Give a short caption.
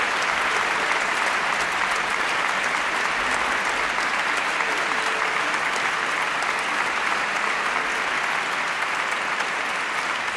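Concert audience applauding steadily.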